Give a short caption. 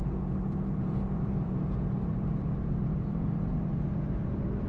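In-cabin sound of a VW Golf 7 GTI TCR's turbocharged 2.0-litre four-cylinder driven hard on track, its note rising and falling with throttle and gear changes over road and wind noise.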